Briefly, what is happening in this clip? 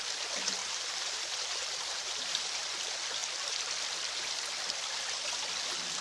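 Small stream rushing steadily over its bed.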